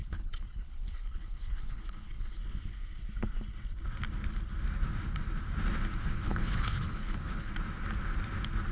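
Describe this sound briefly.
Wind buffeting an action camera's microphone as it moves with a running dog-sled team over snow: a steady low rush with a hiss on top. A few sharp clicks come shortly before the sound cuts off suddenly.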